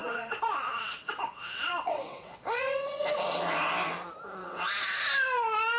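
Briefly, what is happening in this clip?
Infant crying hard: short sobbing cries.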